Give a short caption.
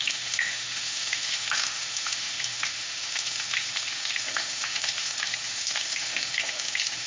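Egg rolls shallow-frying in hot oil in a pan: a steady sizzle with many small crackling pops, while metal tongs turn them in the pan.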